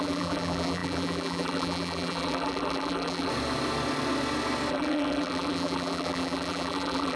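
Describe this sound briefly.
Bench disc sander running.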